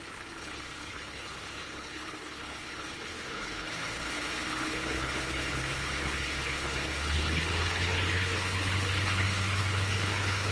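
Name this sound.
car engine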